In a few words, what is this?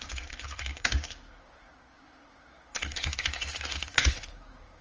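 keyboard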